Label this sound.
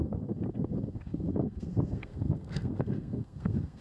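wind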